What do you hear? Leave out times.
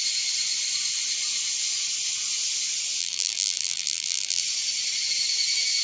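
Dense chorus of cicadas.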